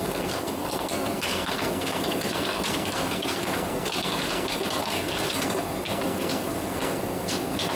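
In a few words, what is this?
clicking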